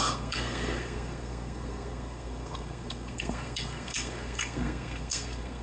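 Soft lip smacks and tongue clicks as a man savours a sip of tequila: a string of small sharp clicks from about halfway on, after a faint breath near the start.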